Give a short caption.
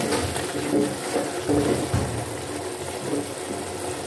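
Thin yogurt and tomato masala gravy bubbling in a steel pot.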